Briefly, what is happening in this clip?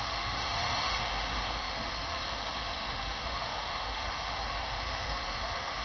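Steady hiss of open-squelch static from a Uniden PRO 520XL CB radio's speaker on channel 19 with no one transmitting, over the low rumble of the vehicle's road noise.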